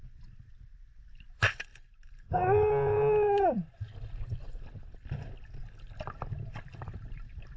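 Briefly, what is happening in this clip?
Water sloshing and gurgling against an action camera at and just under the sea surface, with a steady low rumble and scattered sharp clicks and knocks.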